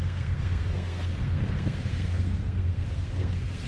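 A small fishing boat's engine running with a steady low hum, under wind on the microphone and sea noise that swells twice.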